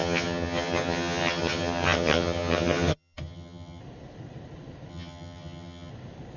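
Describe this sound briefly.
Vietnam Railways D20E diesel locomotive and its passenger train approaching and passing close by: the engine's drone builds to a loud peak, and the cars' wheels clack over the rail joints.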